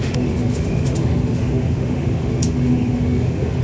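Turboprop airliner's engines and propellers droning steadily, a low rumble with a constant hum, heard inside the passenger cabin as the plane taxis.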